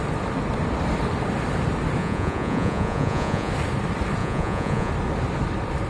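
Wind buffeting the microphone and sea water rushing past a sailing yacht under way, a steady rushing noise with no break.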